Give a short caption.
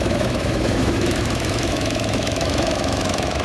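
Small petrol go-kart engines running steadily as the karts drive laps on the track.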